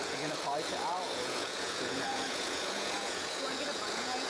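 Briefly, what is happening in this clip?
Immersion blender fitted with a chopper bowl running steadily, blending thick medjool date and cocoa frosting.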